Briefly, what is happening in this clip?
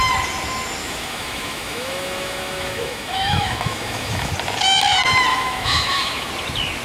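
Common cranes calling.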